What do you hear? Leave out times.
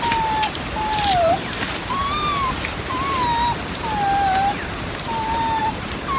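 A dog whimpering: a string of about fifteen short, high whines, most sliding down in pitch, with brief gaps between them.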